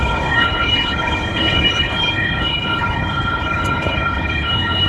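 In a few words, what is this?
level crossing bell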